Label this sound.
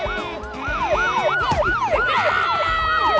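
siren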